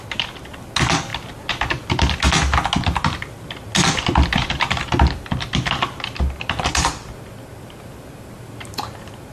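Typing on a computer keyboard: quick runs of keystrokes with short pauses, stopping about three-quarters of the way through.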